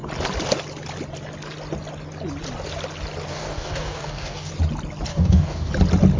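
Water splashing and sloshing against the boat's side as a large barramundi is held in the water and revived. A steady low hum runs underneath and grows louder near the end, with a few low knocks about four and a half to five and a half seconds in.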